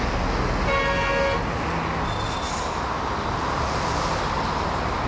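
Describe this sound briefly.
Steady traffic noise from cars passing on a busy highway.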